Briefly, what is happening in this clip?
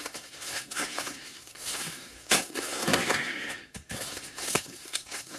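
Cardboard box and foam packing sheet being handled as a car stereo head unit is unpacked.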